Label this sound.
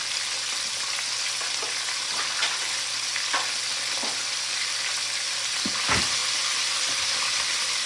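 deep frying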